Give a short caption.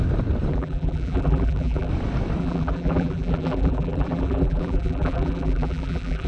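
Wind buffeting the microphone: a steady, loud rumble.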